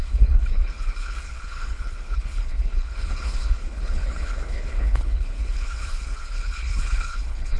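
Wind buffeting the microphone in gusts during a fast ski descent, over the steady hiss of skis sliding on snow. A single faint click about four and a half seconds in.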